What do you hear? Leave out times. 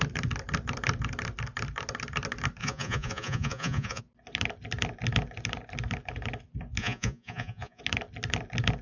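Fast typing on a mechanical keyboard fitted with Gateron linear switches, in a sound test that moves from one switch to the next: the Ink Box Black first, the Oil King later.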